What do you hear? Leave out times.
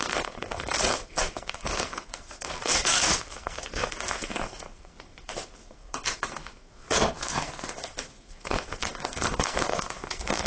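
Paper and cardboard packaging torn open and crinkled by hand, in irregular rustles with a few louder rips.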